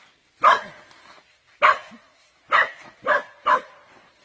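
A dog barking: five short, loud barks, the last three coming quicker.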